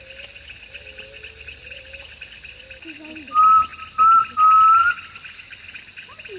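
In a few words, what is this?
insects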